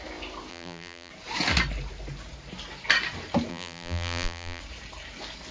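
Rustling of a thick blanket being handled and tucked around a dog: several separate swishes with dull low bumps, over a steady faint hiss.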